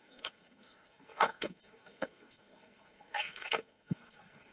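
Wreath-making materials being handled: short crackles and rustles of fabric strips and a grapevine wreath, in about a dozen sharp bursts, the loudest cluster about three and a half seconds in.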